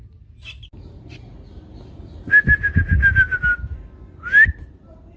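A person whistling: a long whistled note, falling slightly and pulsing rapidly, comes about two and a half seconds in. It is followed near the end by a short upward whistle.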